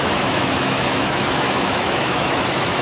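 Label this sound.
insects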